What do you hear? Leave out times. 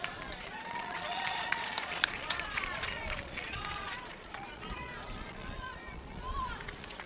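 Shouts and calls from soccer players and coaches across the field, with scattered sharp knocks and a steady low rumble underneath.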